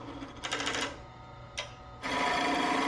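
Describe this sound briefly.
A gouge cutting into a wooden block spinning on a wood lathe, hollowing out a hole.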